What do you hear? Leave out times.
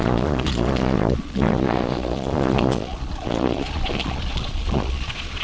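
Wind buffeting the microphone in irregular, low gusts.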